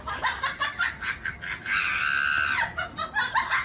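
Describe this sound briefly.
People laughing in quick repeated bursts throughout, several voices at once.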